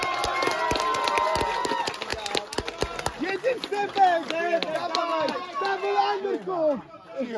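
Spectators and coaches shouting and talking over each other around a grappling match. A quick, irregular run of sharp knocks runs through the first half.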